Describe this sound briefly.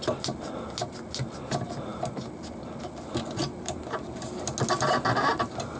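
Scattered light clicks and taps of small plastic parts being handled.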